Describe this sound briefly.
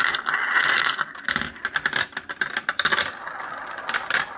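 Glass marbles rolling around the translucent plastic funnels and tracks of a marble run, a steady rolling, scraping sound.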